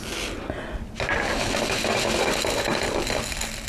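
Many small black resin diamond-painting drills rattling and clinking together in a dense clatter of small clicks, starting about a second in.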